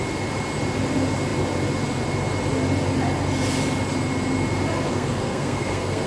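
Large-format UV-ink roll printer running, its print-head carriage travelling across the vinyl, with a steady motor and fan hum, a thin high whine, and a brief hiss about three and a half seconds in.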